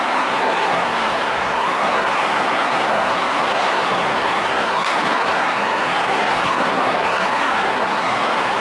Unnamed Road, Ramat Rachel - Swimming pool
Swimmers at swimming pool
מחוז ירושלים, ישראל